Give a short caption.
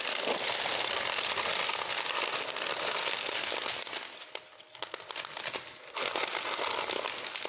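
Small stones poured from a plastic crate into a bait boat's hopper, filling it for a capacity test.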